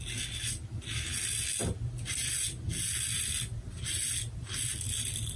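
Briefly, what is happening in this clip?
1969 Gillette Black Beauty adjustable double-edge safety razor with a Voskhod blade scraping through lathered stubble on the neck.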